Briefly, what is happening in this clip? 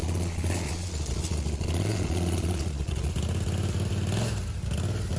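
ATV engines idling and running at low speed, a steady low drone, with people talking over it.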